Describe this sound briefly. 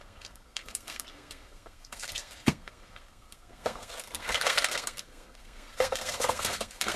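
Plastic snack wrappers rustling and crinkling as hands rummage through a cardboard snack box.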